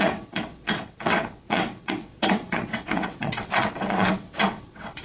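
A stainless steel eye bolt being unscrewed by hand from the frame's base mount, giving a steady run of short ratchet-like metal clicks, about three to four a second.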